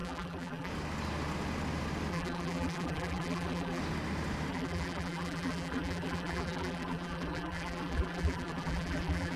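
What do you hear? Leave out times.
Heavy trucks' engines running amid steady road traffic noise.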